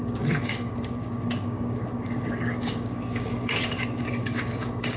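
Plastic squeeze bottle of barbecue sauce being handled, squeezed and capped: a few soft clicks and taps, the sharpest about half a second in and another near the four-second mark, over a steady low hum.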